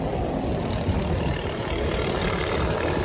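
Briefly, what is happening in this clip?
Several mini bikes riding past in a stream, their small engines making a steady drone mixed with road traffic.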